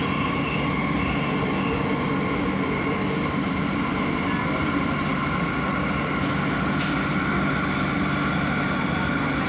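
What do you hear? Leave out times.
Inside a Bombardier Innovia ART 200 metro car running underground: a steady loud running noise with several steady humming tones.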